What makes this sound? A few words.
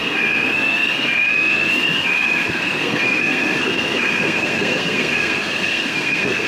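electric train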